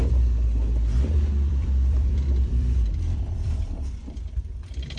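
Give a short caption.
Starter cranking the stalled 1985 Nissan 720 pickup's engine, which does not catch.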